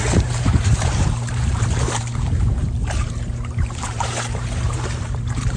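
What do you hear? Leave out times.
Wind buffeting the phone's microphone in uneven gusts, over a steady low hum.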